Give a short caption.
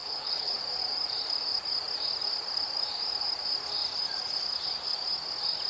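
Crickets trilling steadily on one high pitch, faint and unbroken, with a few short faint chirps scattered through it.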